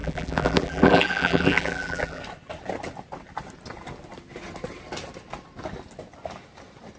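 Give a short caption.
Dog crunching and gnawing on a bone.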